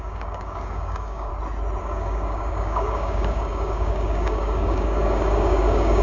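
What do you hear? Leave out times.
Indian Railways ICF inspection car approaching on the track, its wheels running on the rails and growing steadily louder as it nears.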